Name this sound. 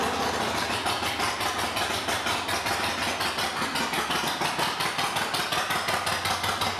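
motorcycle engine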